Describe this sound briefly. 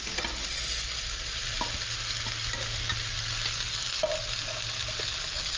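Boiled mopane worms scraped with a metal spoon out of a metal saucepan into a pan of frying onions and tomatoes: a steady sizzle that grows slowly louder.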